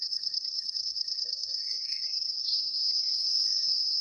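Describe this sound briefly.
Dense evening insect chorus: a steady high-pitched trill.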